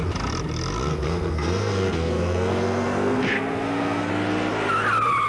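Car engine revving, its pitch rising over a few seconds, then tyres squealing near the end before the sound cuts off abruptly.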